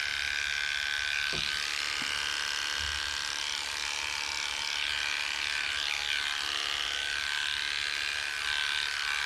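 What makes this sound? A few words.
hair clipper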